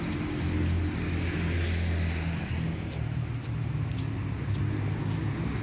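City street traffic: a steady low rumble of cars running on a nearby road.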